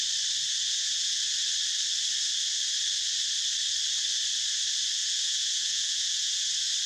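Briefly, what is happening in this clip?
Steady insect chorus, a continuous high-pitched buzz in several bands that never breaks.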